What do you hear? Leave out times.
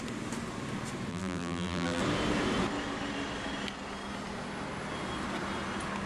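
Indistinct voices in the background over steady road-traffic noise.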